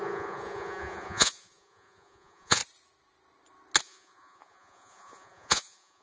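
Suppressed HK MP5SD 9x19mm submachine gun firing single shots: sharp, short reports spaced a second or more apart, four in all. The first comes at the end of a second and a half of steadier, louder noise.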